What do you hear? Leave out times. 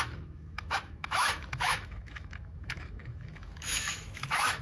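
Toy RC rock crawler's electric motor and gearbox whirring in many short bursts as the throttle is blipped.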